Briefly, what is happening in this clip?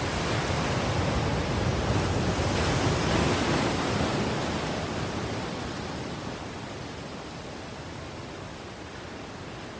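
Ocean surf: a steady rush of waves that swells louder and ebbs back several times, as waves wash in.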